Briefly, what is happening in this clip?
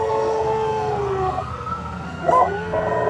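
Weimaraner howling in two long howls.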